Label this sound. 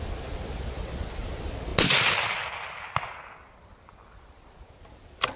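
rifle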